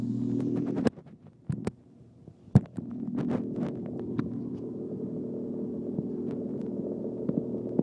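Steady low hum of reef aquarium equipment such as a pump. It cuts out for about two seconds half a second in, with a few sharp clicks, then resumes steadily.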